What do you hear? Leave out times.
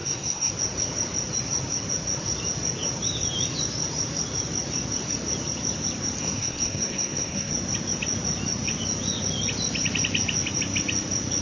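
Insects trilling steadily on one high note.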